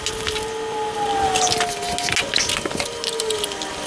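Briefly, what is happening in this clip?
Scattered metallic clicks and clanks of BMW E46 power steering racks and their steel lines and tie rods being handled and set down on a concrete floor.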